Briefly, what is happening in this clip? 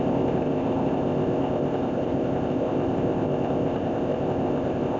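Steady rushing noise of aircraft in flight, engine and airflow together.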